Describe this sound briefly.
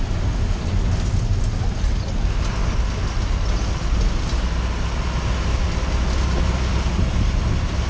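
Bus engine running and road noise heard from the front of the cab, steady while the bus drives along.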